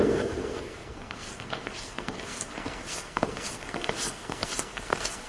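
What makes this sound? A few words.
book, footsteps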